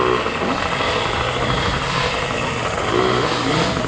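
Small off-road motorcycles revving in short rising and falling bursts over a steady rush of wind and rumble.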